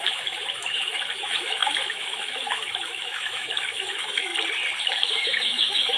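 Steady rushing noise like running water.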